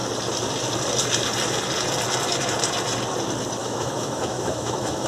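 Tomato sauce simmering and sizzling in a frying pan around frying eggs: a steady crackle with small pops. The sauce is starting to bubble up, which is why the heat has been turned low.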